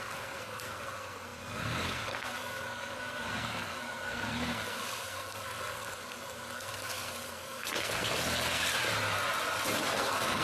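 Mitsubishi Pajero V6 engine revving up and down several times as the SUV drives toward the listener on a dirt track. It gets markedly louder a little past seven and a half seconds in, as the vehicle comes close.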